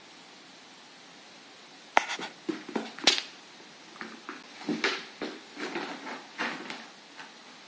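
A kitten scrabbling and tumbling on a hardwood floor and shag rug: sharp knocks about one and a half and two and a half seconds in, the loudest sounds, then irregular runs of claw scratching and paw thumps, with a few more near the end.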